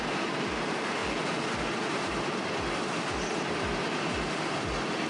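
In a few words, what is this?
ambient noise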